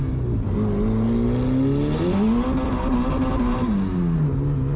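Mazda Miata engine heard from inside the cabin, revs climbing for about two seconds, holding high, then dropping back about four seconds in and settling at a steady lower speed.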